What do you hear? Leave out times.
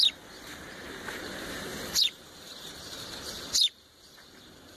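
Fledgling house sparrow chirping repeatedly.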